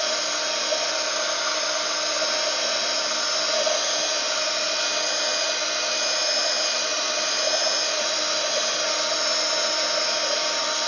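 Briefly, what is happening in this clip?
Handheld embossing heat tool switched on and blowing steadily.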